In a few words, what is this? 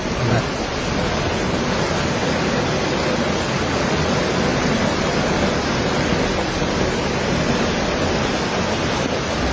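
heavy rain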